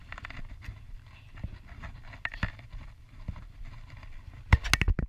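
Scattered knocks and bumps over a steady low rumble. A quick run of loud knocks comes about four and a half seconds in and is the loudest part.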